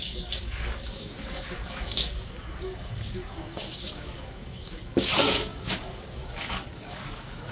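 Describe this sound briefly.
Floor squeegee pushed in repeated strokes across a rug soaked with plain water, each stroke swishing and splashing water ahead of the blade.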